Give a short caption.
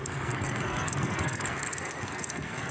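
A dog and a person walking on pavement.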